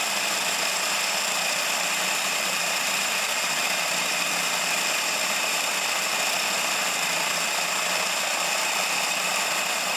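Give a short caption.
A Harbor Freight vibratory tumbler motor drives a bucket with a shell-sorting plate, running steadily. Brass pistol cases rattle and jostle on the plate in a dense, even clatter, with a faint steady hum underneath.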